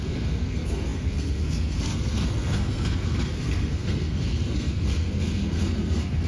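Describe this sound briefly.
Freight cars rolling past close by: a steady low rumble of steel wheels on rail, with irregular clicks and clacks as the wheels cross the rail joints.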